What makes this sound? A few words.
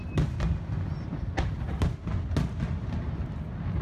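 fireworks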